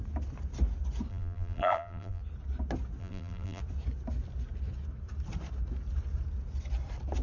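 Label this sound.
dog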